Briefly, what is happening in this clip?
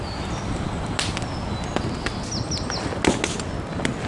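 Campfire crackling.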